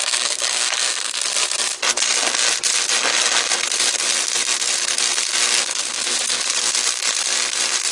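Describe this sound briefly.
Stick welding arc on steel: the electrode crackling and sputtering steadily as the rod burns along a bead, with a faint steady hum underneath.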